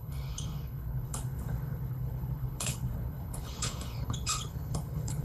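Rotor pick working the pins inside a Cisa Astral lock cylinder: scattered small metallic clicks and a few short squeaks, over a steady low hum.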